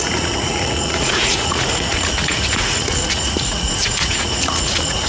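A doubles tennis rally on a hard court: sharp pops of racquets hitting the ball every second or so, with shoes scuffing and squeaking on the court. A steady high chirr of night insects runs underneath.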